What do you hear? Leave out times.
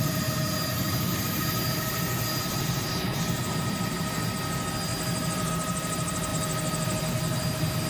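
Helicopter in flight heard from inside the cabin: a steady low rumble from the rotor and engine with several constant high whining tones over it.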